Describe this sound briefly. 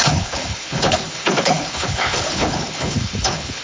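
Hamburger patties being taken off a grill's wire racks: scattered clinks and knocks of the metal grates, about eight of them, over a faint sizzle.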